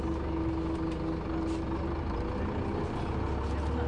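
City bus heard from inside the cabin while moving: a steady engine and drivetrain drone with a whine over a low rumble.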